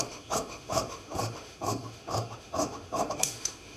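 Large tailoring scissors snipping through cloth in short cuts, about three a second, trimming a curved armhole. A sharp knock near the end.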